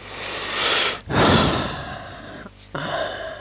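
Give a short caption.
A man breathing audibly near the microphone: three breath sounds.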